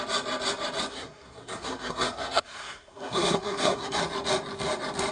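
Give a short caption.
A hand file worked back and forth over a wooden plane tote, shaping a glued-on repair block for the broken horn into shape.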